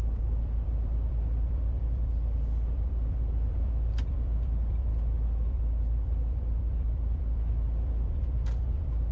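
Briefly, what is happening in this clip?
Steady low drone inside the cab of a MAN TGX 470 truck under way: its straight-six diesel engine with tyre and road noise. Two short clicks come through it.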